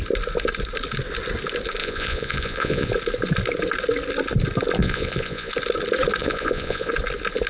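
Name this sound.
water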